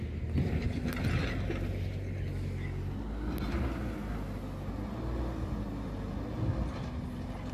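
Heavy machine's engine running steadily while demolishing an old adobe house, its pitch shifting a little, with sharp knocks about one and three and a half seconds in.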